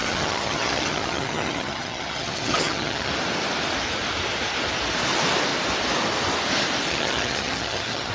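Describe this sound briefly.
Small surf breaking and washing up the sand in a steady rush that swells and eases.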